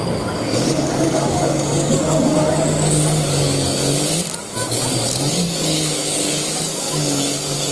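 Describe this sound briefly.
Diesel pulling tractor under full load dragging a weight-transfer sled, its engine pitch climbing and sagging several times as the revs rise and fall. A high whistle sweeps up and down above the engine.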